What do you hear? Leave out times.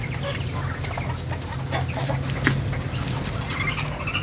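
Soft clucking and chirping animal calls over scattered small clicks and rustles.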